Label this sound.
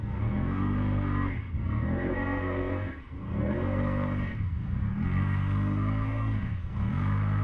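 ATV engine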